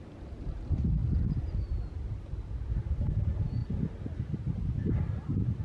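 Wind buffeting the microphone on an open chairlift: an irregular low rumble in gusts that picks up about a second in.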